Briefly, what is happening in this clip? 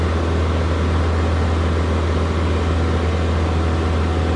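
Light single-engine propeller plane's piston engine and propeller heard inside the cockpit: a deep, steady drone in level cruise.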